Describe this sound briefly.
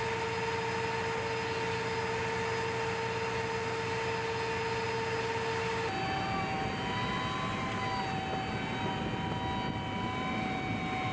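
M1 Abrams tanks' gas turbine engines running with a steady high whine over a low rumble.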